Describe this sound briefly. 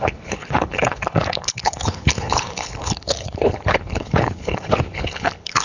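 Crisp fried food being bitten and chewed close to the microphones: a dense, irregular run of crunches and crackles.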